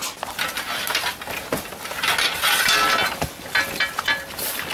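A captured whitetail deer moving about inside a netted, metal-framed cage trap, rattling and clinking the frame and mesh in an irregular clatter that is busiest about halfway through, with scattered sharp knocks after.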